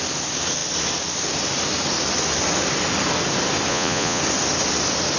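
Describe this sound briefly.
Gravity-feed air spray gun hissing steadily as it atomises paint onto a van roof.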